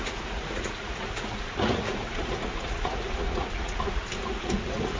berlin, sanderstraße: vor eckkneipe - the city, the country & me: in front of a pub
under the porch of the pub
the city, the country & me: june 5, 2012
99 facets of rain
Berlin, Germany, 5 June 2012, 03:13